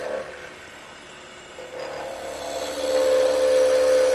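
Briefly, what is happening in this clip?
Roughing gouge cutting a spinning wooden spindle blank on a wood lathe.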